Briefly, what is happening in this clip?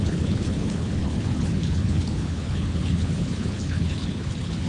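Thunderstorm.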